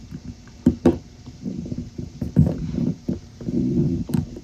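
Case-back wrench tightening the screw-down case back of a Fossil FS-4487 watch by hand: a few small sharp clicks and short scraping, rubbing sounds as the tool's pins grip and turn the back.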